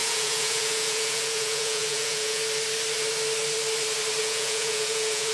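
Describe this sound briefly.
Steam hissing loudly from a South African Railways NGG16 Garratt narrow-gauge steam locomotive standing at the platform.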